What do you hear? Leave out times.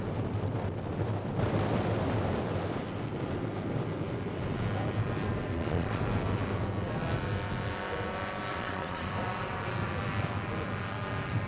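The four Zenoah 22cc two-stroke petrol engines of a large-scale radio-controlled Handley Page HP42 model biplane run steadily in flight as it passes.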